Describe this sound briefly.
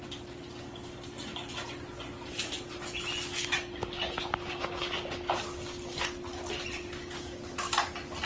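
Dogs and a cat eating dry food from bowls: irregular short crunches and chewing sounds over a steady low hum.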